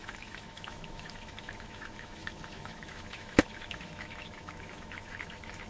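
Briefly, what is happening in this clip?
Chicken leg quarters sizzling and crackling as they shallow-fry in hot oil in a pan.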